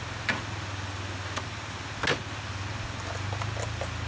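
A knife and a small jar of crushed garlic being handled at a table: a few light taps and one sharp click a little over two seconds in. A steady low hum runs underneath.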